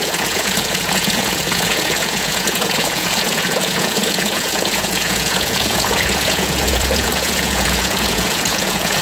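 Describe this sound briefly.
Stone fountain's jet of water splashing steadily into its basin.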